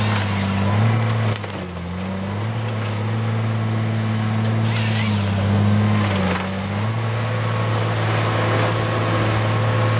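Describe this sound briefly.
Tigercat LH845C tracked harvester's diesel engine running steadily, its pitch sagging several times as the hydraulics load it while the Logmax 9000 head grips and works a standing spruce.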